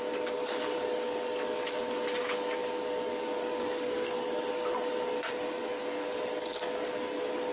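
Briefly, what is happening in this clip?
Liquid sauces being poured and spooned into a small glass bowl: scattered small splashes, drips and light clinks.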